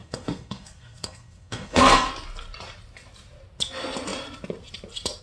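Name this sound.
punching bag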